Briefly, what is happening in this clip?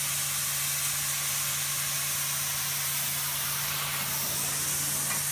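Carpet-cleaning extraction wand in use: a steady loud hiss of suction through the wand as it is pulled across the carpet, over a steady low hum from the extraction machine.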